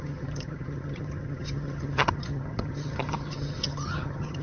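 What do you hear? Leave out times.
Steady low engine hum from a neighbouring pitch, where an engine is running to charge batteries.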